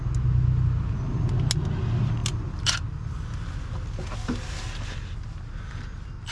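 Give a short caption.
Metal clicks and clinks of a socket and wrench working the A/C compressor's mounting bolts.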